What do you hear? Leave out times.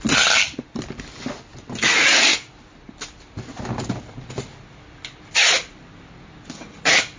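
Clear plastic wrap being pulled off a roll and wound around a cardboard box.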